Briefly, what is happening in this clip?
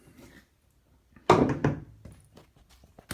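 A few knocks in a bathtub.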